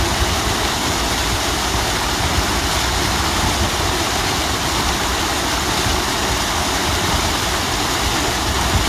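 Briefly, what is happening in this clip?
Water from a park fountain spilling over low concrete weirs into the pool, a steady rushing splash.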